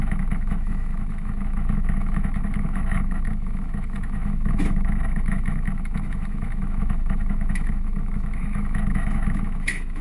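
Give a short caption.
Boat engine running steadily, a constant low rumble.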